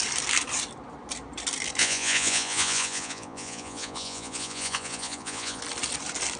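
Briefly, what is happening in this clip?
Cardboard sleeve of a chocolate bar being opened.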